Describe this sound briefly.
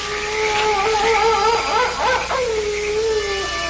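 A long canine howl.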